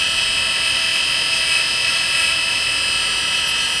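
Lidless old SCSI hard drive spinning its damaged, grooved platter with the heads dragging on the surface: a steady high-pitched whir and hiss, the sound of a head crash that is getting worse.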